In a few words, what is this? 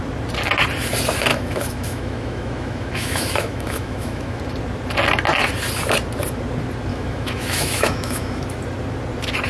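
book pages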